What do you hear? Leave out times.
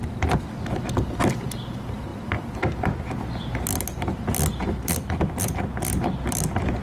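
Small hand ratchet clicking in short, irregular runs as it backs out a T20 Torx screw from the plastic wheel-well liner.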